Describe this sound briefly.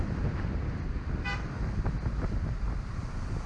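Car driving through slow city traffic, with steady road rumble and wind buffeting on the microphone.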